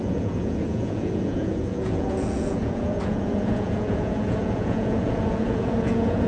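Heritage tram A13 running along its line, heard from inside the car: a steady rumble with a hum of several steady tones, and a brief high hiss about two seconds in.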